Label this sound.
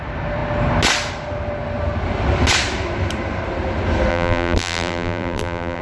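revolver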